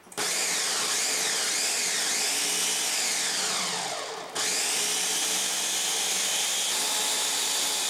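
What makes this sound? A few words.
blender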